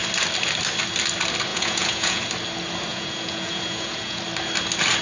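Plastic food pouch crinkling as it is handled and emptied over a saucepan, with sharp rustles in the first couple of seconds and again near the end.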